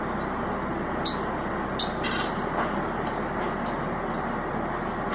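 A steady background rushing noise, with a few light clicks and rustles from fingers handling a thin pastry sheet over filling on a plate.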